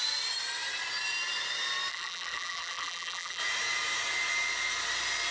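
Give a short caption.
Gas turbine engine spun up by its starter.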